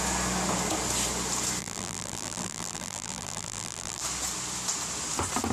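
Steady low hum, then a cluster of knocks about five and a half seconds in as a removed tire and alloy wheel is set down on a concrete floor.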